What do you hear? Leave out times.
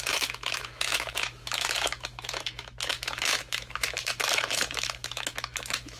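Blind-box packaging being crinkled and torn open by hand, in irregular rustling bursts, as a Vinylmation vinyl figure is unwrapped.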